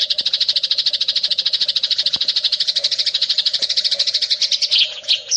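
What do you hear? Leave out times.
Eurasian tree sparrows chirping in a fast, dense chatter of short high notes, with a low steady drone beneath for long stretches.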